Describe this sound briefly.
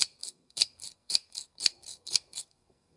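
Key being turned back and forth in a hand-held Mercedes W126 ignition lock cylinder.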